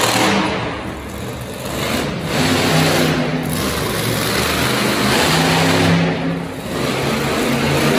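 Monster truck engine revving in repeated swells as the truck drives, loudest about six seconds in.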